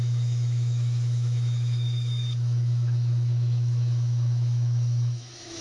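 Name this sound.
bandsaw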